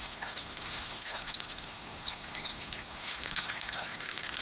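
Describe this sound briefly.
Scissors snipping through a paper template: faint, irregular snips and paper rustling.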